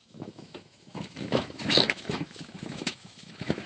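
Goats moving right by the microphone: a run of irregular knocks, clicks and scuffs starting a moment in, loudest about two seconds in.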